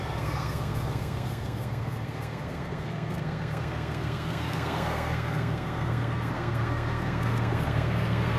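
An engine running steadily, a low even hum, with faint repeated scraping as a whole fish's scales are scraped off with a hand scaler.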